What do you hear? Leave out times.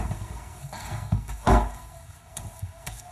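Pizza dough being worked by hand in a glass mixing bowl: soft rubbing and pressing.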